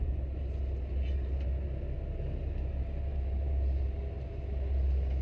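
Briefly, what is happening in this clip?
Fishing boat's engine running at idle, a steady low rumble.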